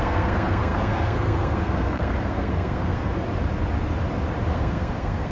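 Steady low rumbling noise with no distinct events, heaviest in the bass.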